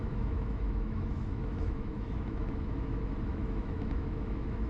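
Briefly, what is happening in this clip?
Steady cabin drone of an Airbus A220-300's Pratt & Whitney PW1500G geared turbofans running at low power on the ground before takeoff, heard inside the cabin.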